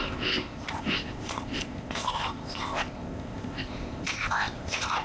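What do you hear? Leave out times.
Freezer frost crunching as a person bites and chews it, in irregular sharp crunches.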